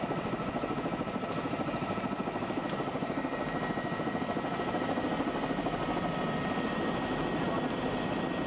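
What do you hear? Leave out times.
Tour helicopter's turbine engine and rotor heard from inside the cabin.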